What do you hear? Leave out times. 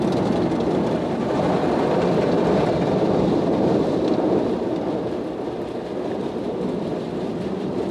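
Rotating cloth brushes of a PDQ Tandem Surfline automatic car wash scrubbing against the car body and windows, with water spraying, heard from inside the car's cabin as a loud, steady wash of noise.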